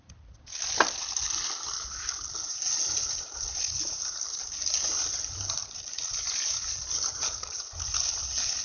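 A plastic-gloved hand mixing grated coconut, sugar and glutinous rice flour in a steel bowl: steady crinkling of the plastic glove and rustling of the dry mixture, starting just under a second in, with one sharp knock about a second in.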